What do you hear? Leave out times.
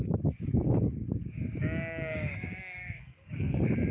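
A penned flock of goats and sheep bleating, with several calls.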